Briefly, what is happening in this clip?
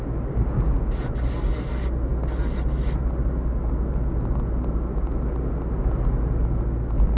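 Low, steady rumble of a car's engine and tyres heard from inside the cabin while driving on a city street, rising and falling a little with speed, with a few faint clicks.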